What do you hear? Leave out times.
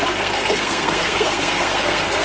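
Aquarium water trickling steadily, the running sound of the tank's water circulation.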